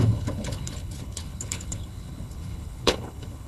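Steel parts of a bearing separator puller kit clicking and clinking as it is handled on the wheel hub, with the pulled-off bearing collar still in it. A few light clicks come around the middle, and one sharper click about two and a half seconds in.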